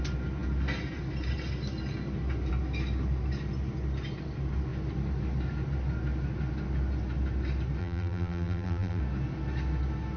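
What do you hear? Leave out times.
Bus engine running with a steady low rumble, heard from inside the cabin.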